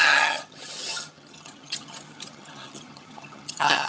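Two loud, breathy open-mouthed huffs, one at the start and a shorter one near the end: a mouth burning from very spicy kimchi and ramyeon. Faint mouth and spoon sounds fill the gap between them.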